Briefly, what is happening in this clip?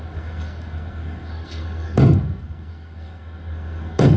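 Heavy meat cleaver chopping a cow trotter against a wooden chopping block.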